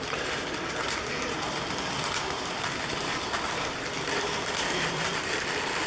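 N-gauge model bogie tank wagons rolling along layout track: a steady rolling hiss with a few irregular sharp clicks as the wheels pass over rail joints and points.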